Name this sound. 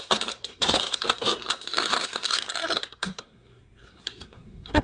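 handling noise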